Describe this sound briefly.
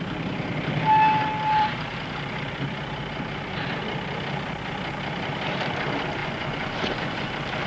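Steady running noise of a truck's engine and tyres on a rough road.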